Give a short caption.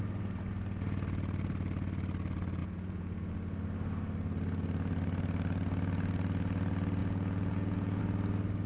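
Harley-Davidson Street Bob 114's Milwaukee-Eight 114 V-twin running through a Cobra Neighbor Hater slip-on exhaust while riding. It runs steadily with a few shifts in pitch and climbs gradually in loudness.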